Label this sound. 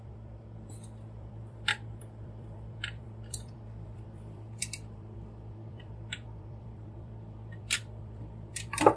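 plastic toy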